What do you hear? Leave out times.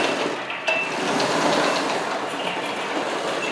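Earthquake simulator running a magnitude 8 Tokai earthquake scenario as felt on a high-rise 30th floor.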